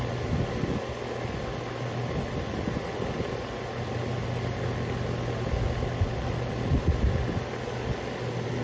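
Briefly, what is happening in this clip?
Lennox central air conditioner's outdoor condensing unit running, its compressor and condenser fan giving a steady low hum with a whooshing blade noise.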